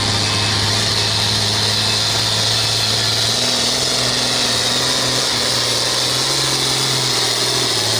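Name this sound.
tractor engine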